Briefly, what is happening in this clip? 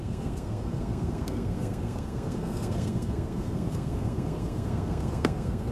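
Steady low rumble of engine and airflow noise inside an Airbus A380's cabin in flight.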